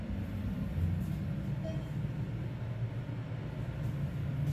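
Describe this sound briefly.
ThyssenKrupp elevator car travelling to the ground floor, a steady low rumble of the ride.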